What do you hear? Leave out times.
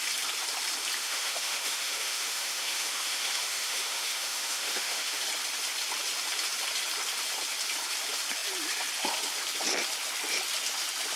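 Small waterfall trickling down a rock face: a steady, even splashing rush of water.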